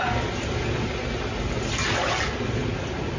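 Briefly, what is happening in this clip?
Chicken broth being poured by the glassful into a cooking pot, in short pours.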